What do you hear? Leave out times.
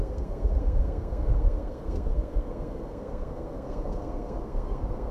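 Wind buffeting the microphone over a steady rushing background.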